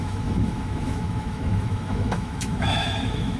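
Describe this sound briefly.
Steady low rumble of the Sunrise Izumo/Seto 285-series electric sleeper train running, heard inside a private sleeper compartment. A faint steady hum runs under it.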